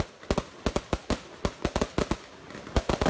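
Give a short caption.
Fireworks finale barrage.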